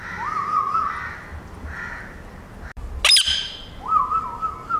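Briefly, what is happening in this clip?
Indian ringneck parakeets squawking: about six loud, sharp calls that drop in pitch, some in quick clusters, with softer chattering between them. Runs of quick clicks come in the later part.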